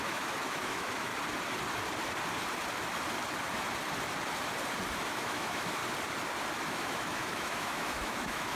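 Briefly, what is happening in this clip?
Steady rushing of a stream running over rocks.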